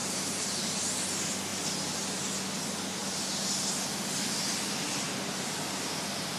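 Steady outdoor background hiss, swelling and easing slowly, over a faint low hum that fades out near the end.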